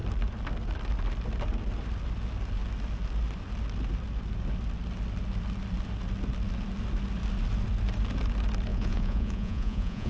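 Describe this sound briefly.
Heavy rain falling on a moving car, a dense hiss of many separate drop hits over a steady low rumble from the car and the wet road.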